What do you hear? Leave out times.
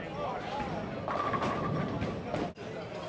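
Overlapping voices and chatter of people in a bowling alley.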